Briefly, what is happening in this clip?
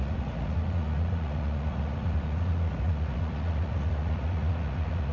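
Wright Scania Solar single-deck bus driving along at a steady speed, heard from inside the passenger saloon: a steady low engine drone with road noise, and a few faint clicks.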